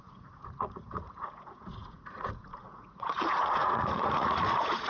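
Water splashing and churning as a hooked trout thrashes at the surface and is scooped into a landing net, starting suddenly about three seconds in. Before it, a few light clicks and knocks.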